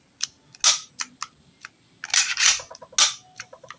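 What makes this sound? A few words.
pistol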